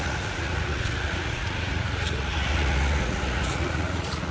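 Street traffic: a low rumble of road vehicles that swells to its loudest about three seconds in and then fades, like a car passing.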